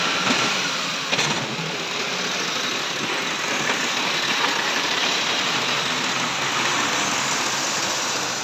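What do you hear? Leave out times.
Massey Ferguson tractor engine running steadily while working, under a broad steady hiss.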